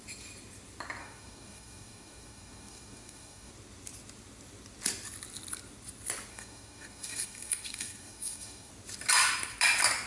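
Handling of a clear plastic slime container: a few sharp plastic clicks as the dome is opened, then two louder crackles close together near the end as the clear slime is worked out of it.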